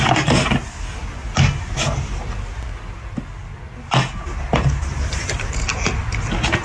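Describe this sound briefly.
Hard plastic cups clacking on a board as they are shuffled.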